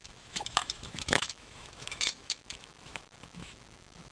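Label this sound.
rustling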